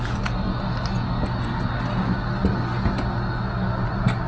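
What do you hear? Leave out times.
Kawasaki Ninja ZX-4RR's gear shift lever worked by a booted foot: a few sharp clicks and clunks from the shift linkage.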